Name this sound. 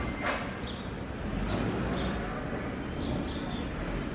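reversing beeper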